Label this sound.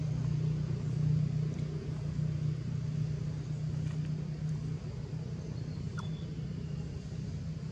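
engine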